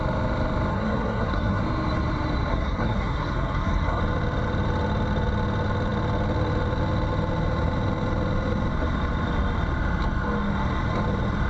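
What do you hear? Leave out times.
Motorcycle engine running steadily at a low road speed, its pitch rising and falling a little with the throttle.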